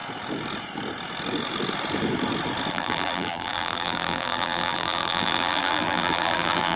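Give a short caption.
Kubota M6040SU tractor's four-cylinder diesel engine running under load while pulling a disc plough through sandy soil, with a couple of brief dips in level.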